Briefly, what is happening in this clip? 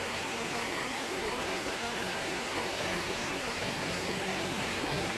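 Steady rain falling on garden plants, an even hiss.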